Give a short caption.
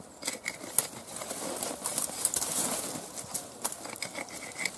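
A freshwater mussel shell sawing through a black raspberry cane.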